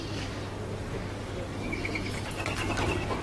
Corniglia, hostel - thin air
crisp morning ambience over the Corniglia village. church bells have almost all the air molecules for themselves. flocks of pigeons racing over the building. bird calls loop and swirl. first delivery truck departs.
Corniglia, La Spezia, Italy